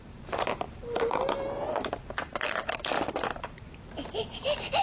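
Hard plastic Mouse Trap game pieces clicking and clattering as they are handled and fitted on the board, a quick run of sharp knocks that stops about three and a half seconds in. A child's brief hum and small voice sounds come in between and near the end.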